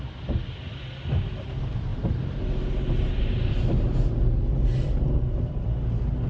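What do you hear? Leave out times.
Road noise inside a car driving on a rain-soaked road.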